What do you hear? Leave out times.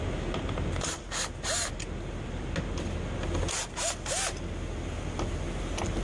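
Cordless drill/driver run in several short bursts, each spinning up and dying away, over a steady low hum.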